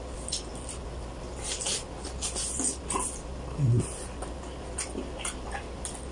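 Close-up wet chewing and lip-smacking of a man eating saucy chicken by hand: scattered short smacks and clicks, with a short low hum from him about three and a half seconds in.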